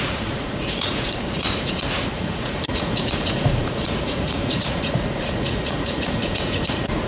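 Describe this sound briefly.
Curved grooming shears snipping through a poodle's facial fur. The sharp snips come at an uneven pace.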